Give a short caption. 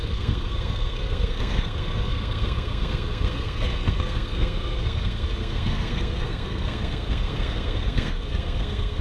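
2008 Yamaha Roadliner's air-cooled V-twin running steadily at cruising speed, mixed with tyre noise from the steel-grated bridge deck and wind rush.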